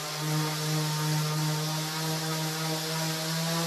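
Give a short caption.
Bosch PEX 300 AE 270-watt random orbital sander running at its top speed setting against thick gloss paint: a steady motor hum with the pad's rubbing hiss on the paint.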